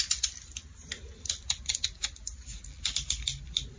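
Runs of sharp plastic clicks from the blade slider of an orange snap-off utility knife as the blade is pushed out, a few near the start, more in the middle and a quicker, louder run in the last second.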